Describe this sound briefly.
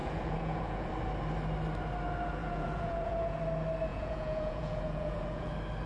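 Inside an MRT Jakarta subway car running between stations.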